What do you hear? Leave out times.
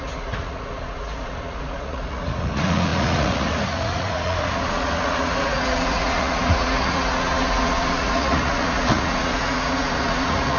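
Iveco Acco garbage truck's Cursor 9 diesel engine running as the truck moves along the street.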